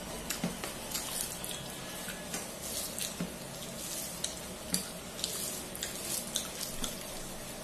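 Rice and fish curry being mixed by hand on a steel plate: soft wet mixing with scattered small clicks of fingers and rice against the metal, the loudest about seven seconds in.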